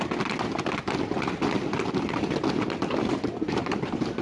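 Many sailors' boots scuffing and stamping in quick, irregular short steps on hard ground as a squad dresses its ranks to the right; the steps thin out near the end.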